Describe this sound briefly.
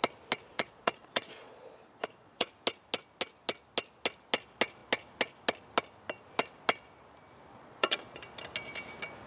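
Hand hammer striking a red-hot steel bar on the horn of an anvil, bending it.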